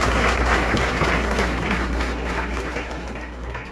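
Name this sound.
applause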